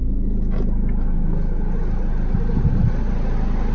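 Ford EcoSport's four-cylinder diesel engine idling steadily, heard from inside the cabin, with the climate-control fan's air hiss filling in from about a second in. A faint click comes about a second in, and a few dull bumps come just before three seconds.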